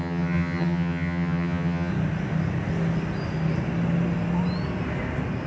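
Outdoor background: a steady low hum with a few faint, short bird chirps.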